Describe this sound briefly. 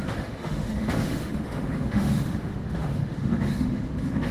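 Rake of JNA ballast wagons and flat wagons rolling past.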